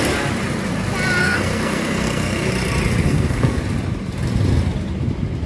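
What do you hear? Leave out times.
Motor scooter engine running with a steady hum.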